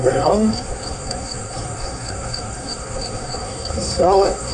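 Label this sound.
cricket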